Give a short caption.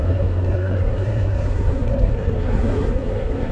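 Steady engine rumble with wind on the microphone.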